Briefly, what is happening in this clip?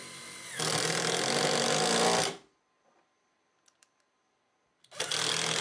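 Brushed 20 V cordless impact driver driving thin lag screws into wood.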